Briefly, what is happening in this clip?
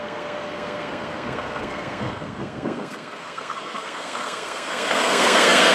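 Swiss SBB electric locomotive hauling a freight train, approaching and passing close, its rumble and rail noise growing loud.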